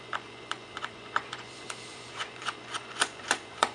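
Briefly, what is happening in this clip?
Small screwdriver turning out the screws of the memory cover on the underside of a Lenovo ThinkPad X220: a faint run of light, irregular clicks and ticks.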